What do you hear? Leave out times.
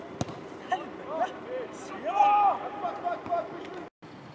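Footballers' shouts carrying across an outdoor pitch.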